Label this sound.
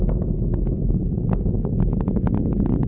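rocket engine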